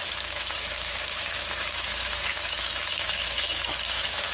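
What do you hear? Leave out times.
Dried guajillo and pasilla chiles, tomato and green chile frying in a stainless steel pot: a steady sizzle and crackle.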